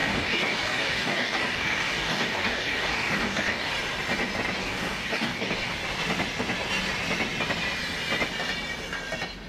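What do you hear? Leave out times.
SBB Re 460 electric locomotive and IC 2000 double-deck coaches passing at speed.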